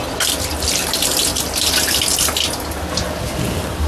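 Tamarind fish curry bubbling in an aluminium kadai on the gas flame: a burst of wet popping and spluttering for about two seconds, over a low steady hum.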